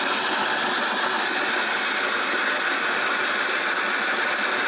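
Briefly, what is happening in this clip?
Motor and film-advance mechanism of a 1960s Cragstan TV-X battery-operated toy 8 mm projector running with a steady, noisy whir.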